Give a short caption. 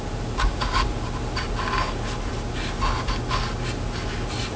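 Kitchen knife cutting into a whole peach on an end-grain wooden cutting board: a run of small scratchy cuts and soft taps.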